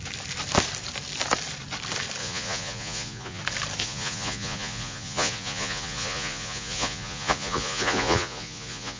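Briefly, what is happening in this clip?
Hands crushing a damp chunk of charcoal ash, a steady gritty crunching with a few sharp cracks as pieces break, while crumbs fall into the water in the tub.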